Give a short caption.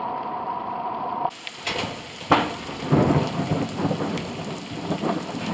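Steady rain falling on pavement and grass.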